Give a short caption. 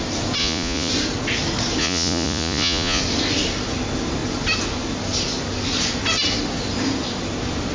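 Pet finches calling: many short chirps scattered irregularly, some in quick pairs, over a faint steady hum.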